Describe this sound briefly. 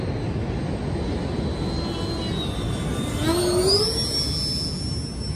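Miniature jet turbine of a radio-controlled A-10 Thunderbolt model whining in flight.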